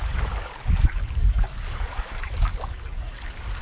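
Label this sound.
waves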